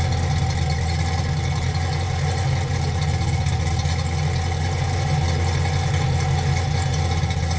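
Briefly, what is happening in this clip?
331 cubic-inch stroker small-block Ford V8 idling through shorty headers, an off-road H-pipe and Flowmaster mufflers, a steady low exhaust note.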